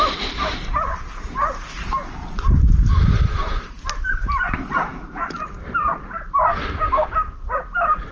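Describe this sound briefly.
A pack of hunting dogs baying and yelping, many short overlapping calls, as they chase a wild boar.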